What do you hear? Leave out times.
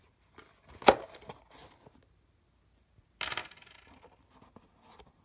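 A small cardboard box being opened by hand: fingernails pick and scrape at its sealed edge and flap, with short tearing sounds and scattered knocks of the box against a wooden table.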